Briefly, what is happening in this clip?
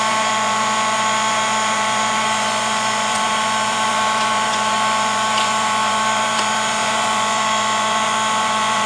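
Craft heat tool (embossing heat gun) running steadily, its fan blowing hot air with a constant hum and a high whine.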